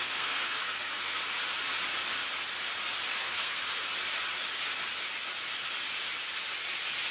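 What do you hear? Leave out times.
NACHI starting drill cutting a V-groove along the edge of a metal block on a machining centre: a steady, high-pitched hissing cutting noise that does not let up.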